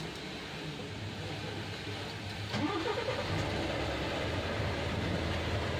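A Volvo 500 truck's diesel engine is started about two and a half seconds in: a short rising whine as it catches, then it settles into a steady low idle.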